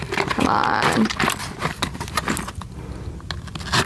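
Small cardboard mailing box being cut open with a folding utility knife: the blade scraping along tape and flaps, with scattered clicks and a louder scrape about half a second in.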